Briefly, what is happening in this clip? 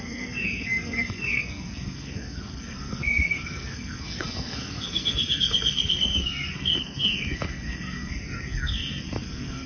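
Dawn chorus of birds over a steady high insect drone. It is full of short falling chirps and calls.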